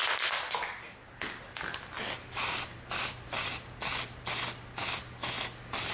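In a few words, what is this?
spray can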